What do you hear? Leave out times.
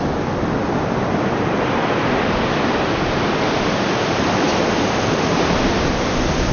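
Ocean surf breaking on a beach.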